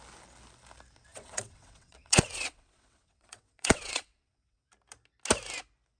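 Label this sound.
nailing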